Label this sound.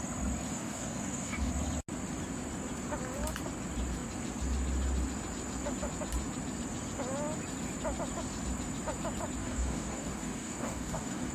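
chicken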